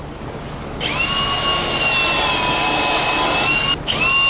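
Cordless drill boring a hole through the wooden cabinet: a steady motor whine starts about a second in, cuts out briefly near the end and starts again. A sharp click at the very start.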